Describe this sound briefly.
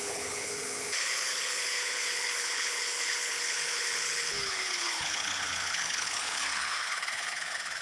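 Corded power tools working 14-gauge steel square tubing: drilling the matching holes and grinding the metal, a loud steady hiss over a motor whine.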